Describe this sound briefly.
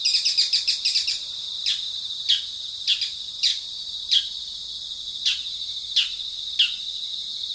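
Steady high-pitched insect chorus with a bird calling over it.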